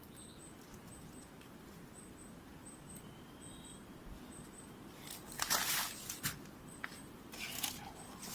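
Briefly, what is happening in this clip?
Night forest ambience: an insect calling in a regular series of short, very high double chirps, over a faint steady background.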